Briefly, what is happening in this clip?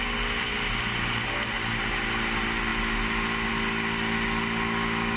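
1972 Honda CB350's parallel-twin engine at full throttle, climbing in pitch and dropping sharply with each upshift.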